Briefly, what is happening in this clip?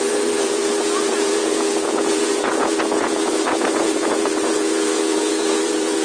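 Outboard motor of a small fiberglass launch running steadily under way, a continuous droning hum.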